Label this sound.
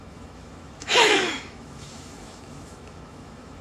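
person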